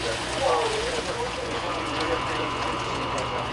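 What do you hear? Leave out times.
A fishing trawler's engine and deck machinery running steadily, a low hum under a broad rushing noise.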